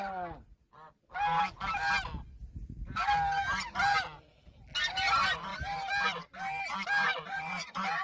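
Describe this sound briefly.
Domestic geese honking over and over, call after call with only short gaps.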